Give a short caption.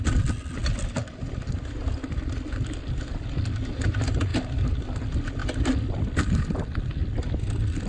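Cyclocross bike being raced over rough ground: steady wind rumble on the microphone, with scattered rattles and clicks from the bike and tyres.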